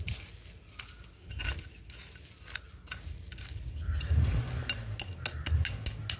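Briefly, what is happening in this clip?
Gusts of wind rumbling on the microphone.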